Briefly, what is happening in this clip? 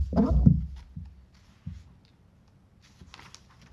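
Handling noise from a hardcover picture book being lowered and moved.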